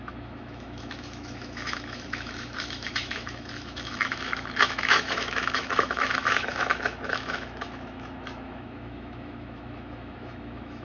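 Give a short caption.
Foil Pokémon booster pack wrapper crinkling and trading cards being handled and slid against one another: bouts of crackly rustling and light clicks.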